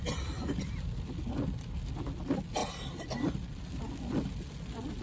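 Steady road and engine rumble heard from inside a car driving through rain on a wet road, with two brief sharp noises, about a third of a second in and near three seconds in.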